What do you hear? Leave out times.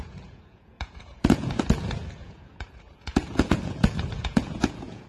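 Aerial firework shells bursting in quick volleys of sharp bangs and crackling, in about four clusters with short lulls between them.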